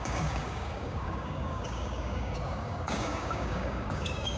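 Badminton rackets striking a shuttlecock in a doubles rally: two sharp smacks about three seconds apart, the first just after the start and the second about three seconds in. Short high squeaks of shoes on the court floor follow near the end, over the steady background hum of a busy sports hall.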